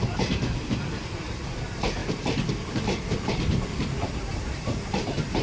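Passenger train coaches rolling past, the wheels clicking and knocking over rail joints in an uneven run, over a steady low rumble.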